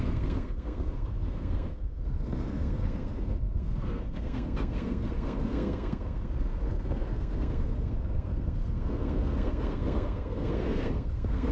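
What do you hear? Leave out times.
Wind buffeting the microphone of a moving snowboarder, over the continuous scrape of a snowboard's edges carving on groomed snow.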